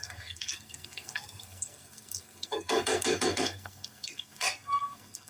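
Kababs frying in hot oil with a faint sizzle, while a metal spatula scrapes and clinks against the frying pan. The loudest part is a quick run of about six ringing clinks about two and a half seconds in.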